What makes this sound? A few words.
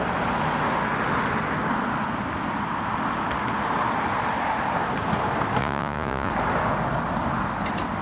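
road traffic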